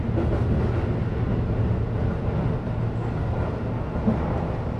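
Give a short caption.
Keihan electric train sounds in an underground station.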